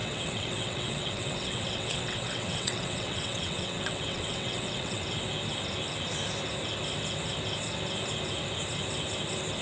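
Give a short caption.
Insects chirring steadily.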